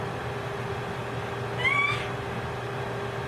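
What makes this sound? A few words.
baby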